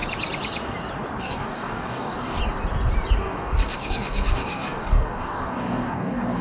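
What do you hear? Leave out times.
Small songbirds chirping over a steady background hiss.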